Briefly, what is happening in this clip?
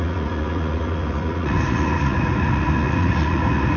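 Steady low mechanical hum in a small camper-van cabin.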